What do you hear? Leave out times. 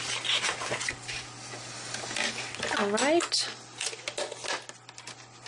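Sliding-blade paper trimmer cutting a strip of card-stock paper: the blade carriage clicking and sliding along its rail, with irregular sharp clicks and taps as the paper is positioned and lifted away.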